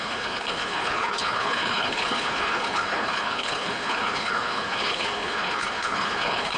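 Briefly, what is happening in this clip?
Wire-bundle abrasion test rig running, sliding two aircraft wire bundles back and forth against each other with a steel shaving trapped between them.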